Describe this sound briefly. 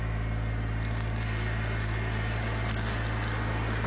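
Baumalight rotary mower head on a Bobcat E35 mini excavator cutting through oak limbs: a steady machine drone with repeated bursts of wood cracking and splintering as the blades hit branches.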